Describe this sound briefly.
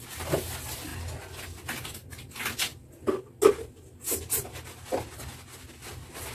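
Soft scrubbing with a few small knocks.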